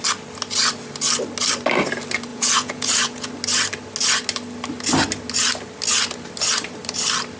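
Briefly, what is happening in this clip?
Handheld vegetable peeler scraping down a raw carrot in quick repeated strokes.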